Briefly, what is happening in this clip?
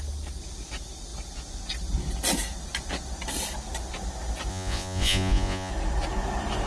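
Eating sounds: chopsticks and a spoon clicking against a stainless steel bowl, with chewing, over a low steady rumble.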